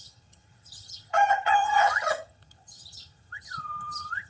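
Pet rose-ringed parakeet giving two loud, harsh squawks in quick succession about a second in, with faint high chirps around them. Near the end a whistled note swoops down, holds and swoops back up.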